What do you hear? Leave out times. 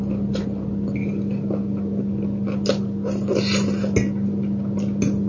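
A person chewing food, with a metal fork clicking and scraping against a plate in many short, irregular clicks. A steady low hum runs underneath.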